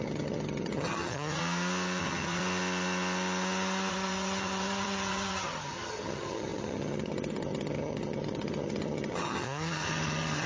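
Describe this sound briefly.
Modified Poulan 2150 two-stroke chainsaw idling.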